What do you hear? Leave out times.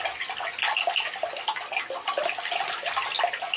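Shallow water in a bathtub splashing and dripping as a quaker parrot bathes in it: a steady, irregular patter of small splashes and drops.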